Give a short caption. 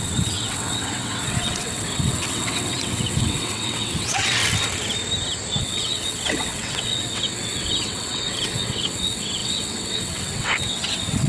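Crickets chirping steadily in a fast, even rhythm.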